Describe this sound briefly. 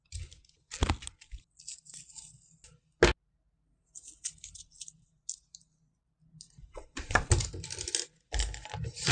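Hands handling a spiral sketchbook and masking tape on a desk: irregular taps, clicks and paper rustles.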